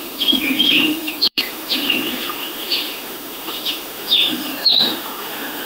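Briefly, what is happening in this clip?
Whiteboard marker squeaking against a whiteboard while words are written.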